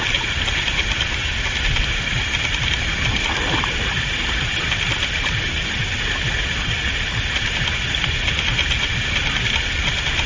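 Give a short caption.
Two large dogs wading in shallow lake water.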